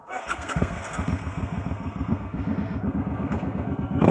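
Suzuki Boulevard C50's 800cc V-twin starting up and settling into a steady, evenly pulsing idle. It swells briefly near the end.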